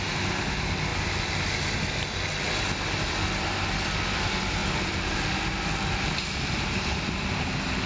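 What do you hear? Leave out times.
Steady heavy diesel engine and machinery noise from a tractor pulling a sugarbeet harvester while a beet truck runs alongside being loaded.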